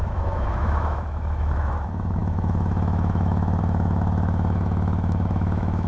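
Harley-Davidson Sportster 1200 Forty-Eight's air-cooled V-twin running. About one and a half seconds in, the noisier low sound changes to a steady, even engine note.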